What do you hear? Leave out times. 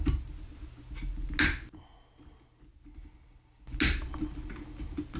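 Large diagonal cutters working at and snipping through a solder terminal of an old electrolytic capacitor can on a metal chassis. Many small clicks and scrapes of the tool on the metal.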